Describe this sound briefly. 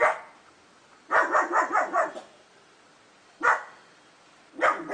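Black puppy barking.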